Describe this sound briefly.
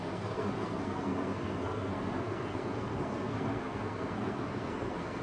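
Eidan 05 series (N05) subway train heard from inside the car while running between stations: steady rumble of wheels on rail.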